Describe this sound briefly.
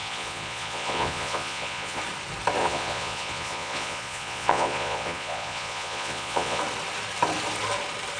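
Fried chicken pieces sizzling in a hot sauce in a nonstick frying pan while a spatula stirs and tosses them.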